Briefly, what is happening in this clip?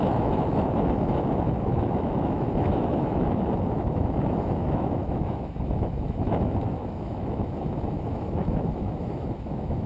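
Steady wind rush over the microphone and tyre rolling noise from a bicycle moving fast along a paved trail.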